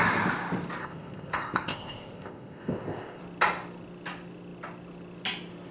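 Small, irregular metallic clicks and clinks of a steel tool tip working against a vintage Craftsman ratcheting adapter's steel selector ring, pushing the spring-loaded detent bearing down to seat the ring during reassembly. One clink about two seconds in rings briefly.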